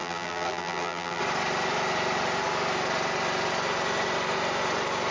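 Honda EU2200i inverter generator running at a steady, even speed.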